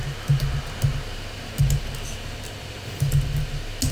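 Typing on a computer keyboard: short runs of keystrokes with pauses between them.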